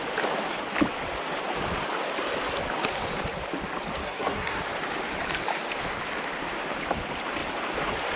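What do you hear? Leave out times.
Fast river water rushing and splashing around a canoe running a rapid, with wind gusting on the microphone in short low jolts.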